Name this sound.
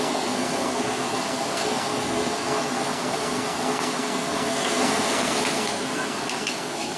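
kitchen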